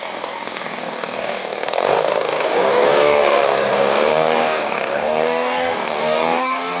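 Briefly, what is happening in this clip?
Radio-controlled CA Models Edge 540 aerobatic plane flying on its RCGF-62 two-stroke gasoline engine.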